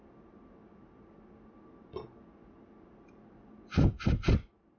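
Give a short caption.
A steady faint hum with a thin whine.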